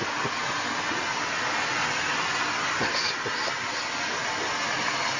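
Vacuum cleaner running with a steady loud whoosh of suction, with a few light knocks. It cuts off suddenly near the end.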